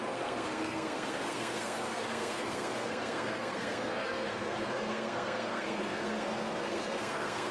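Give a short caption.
A field of Thunder Stock dirt-track race cars running hard around the oval, many engines blending into one loud, steady sound.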